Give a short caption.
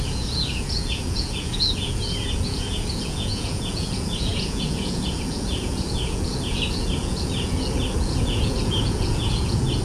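Airbus A330-223F freighter's twin Pratt & Whitney PW4000 turbofans at takeoff power after liftoff.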